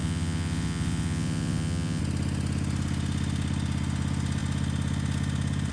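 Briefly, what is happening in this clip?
Engine of an XRot remote-controlled tracked slope mower idling steadily.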